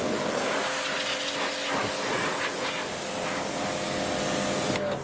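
Pressure washer jetting water over a motorcycle, a steady loud hiss with the machine's motor hum, cutting off suddenly near the end.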